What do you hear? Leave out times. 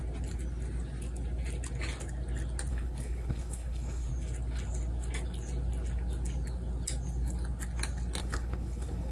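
Feral cats chewing and lapping wet cat food from plates, faint wet smacking and clicking with a couple of sharper clicks, over a steady low hum.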